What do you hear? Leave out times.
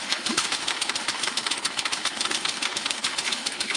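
Old stationary gas engines running, a steady busy mechanical clatter of rapid ticks and knocks.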